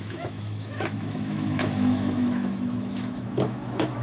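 Cardboard shipping box being handled and worked open by hand: about six sharp clicks and knocks, the loudest a little before the end, over a steady low hum.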